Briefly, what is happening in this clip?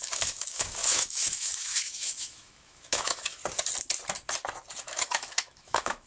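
Plastic and foil wrapping of a trading card box being torn open and crinkled.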